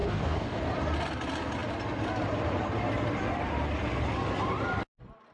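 Wooden roller coaster train rumbling on its track under a crowd of shouting voices. The sound cuts off abruptly near the end, leaving quieter crowd ambience.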